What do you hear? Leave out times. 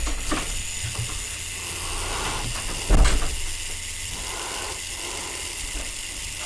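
A handheld three-axis action-camera gimbal.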